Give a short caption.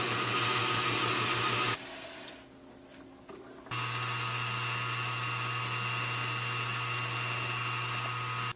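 Small metal lathe running in three spells, its motor humming steadily, each start and stop sudden.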